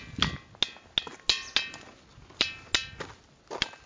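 A ringing boulder struck again and again with a small hand-held stone: about ten sharp strikes at an uneven pace, each giving a short metallic, bell-like 'tan' ring rather than the dull knock of ordinary rock.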